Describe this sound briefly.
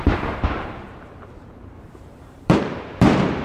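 Aerial firework shells bursting overhead.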